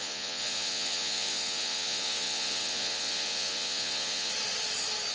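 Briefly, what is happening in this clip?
Gazelle helicopter's turbine engine whining steadily with a hiss on the ground.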